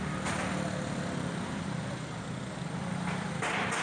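Road traffic: a car engine runs steadily as vehicles pass close by. A louder rushing noise sets in near the end.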